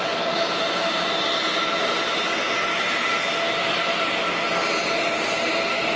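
Boeing 767 twin jet engines running at taxi power: a steady jet whine with several high tones held throughout.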